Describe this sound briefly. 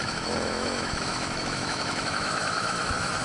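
Motorized bicycle's small gas engine running under way, its note changing now and then as the throttle is worked.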